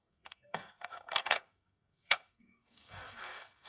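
Light clicks and taps of small plastic toy figures being handled against a plastic dollhouse, with one sharper click a little past halfway, then a soft rustle near the end.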